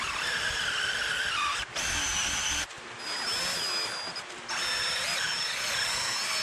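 Cordless drill boring into a seized screw in a Nissan VG30DE oil pump housing, the bit squealing on the metal in a high whine. It eases off briefly about one and a half seconds in, runs lighter for a couple of seconds, then bears down again.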